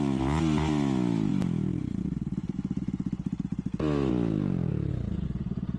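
Bajaj Pulsar NS160's single-cylinder engine revved in place through an aftermarket Akrapovic full-system exhaust: quick throttle blips that fall back to a steady idle, then one sharp rev about four seconds in that drops back to idle.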